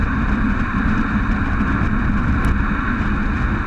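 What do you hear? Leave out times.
Stock exhaust of a 2008 BMW 335i E92 twin-turbo inline-six, heard at the tailpipe while driving.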